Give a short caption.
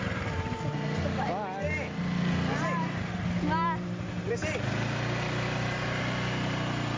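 A Honda Vario motor scooter's small single-cylinder engine runs at idle and light throttle, its pitch stepping up and down.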